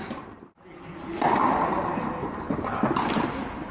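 Tennis ball struck with a racket, a sharp pop that echoes around an indoor tennis hall, about one and a half seconds in, followed by lighter knocks of ball on racket or court later on. The sound drops out briefly just before the first hit.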